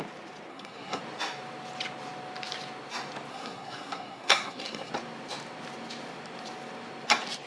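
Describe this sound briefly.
Light taps, knocks and sharp clicks of a rolling pin and gloved hands working dough on a plastic cutting board.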